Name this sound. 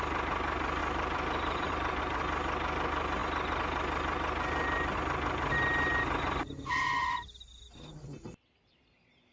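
engine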